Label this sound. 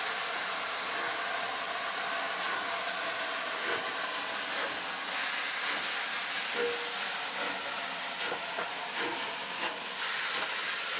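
steam locomotive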